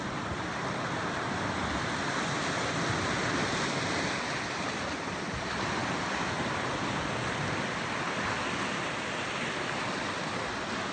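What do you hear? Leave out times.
Sea surf washing against a rocky shore: a steady rush of breaking water that swells and eases in loudness.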